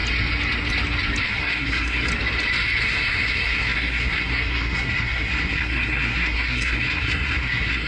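HO scale Atlas ALCO RS3 model diesel locomotive running slowly along the track, a steady low hum with a higher hiss over it and a few faint clicks.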